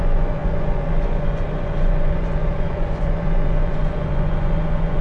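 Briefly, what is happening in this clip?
Tractor's diesel engine running at a steady speed, heard from inside the cab as a constant drone.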